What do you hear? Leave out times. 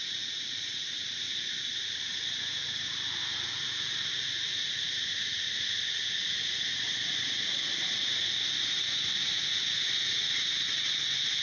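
A steady, high-pitched drone of insects calling in chorus, growing gradually louder.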